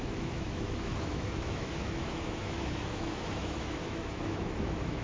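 Wind and rough ocean waves making a dense, steady rushing noise, with a faint steady hum underneath.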